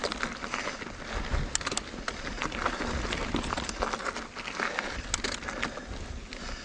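Mountain bike rolling over a dirt and rock singletrack: a steady rush of tyre and trail noise with frequent sharp clicks and rattles from the bike.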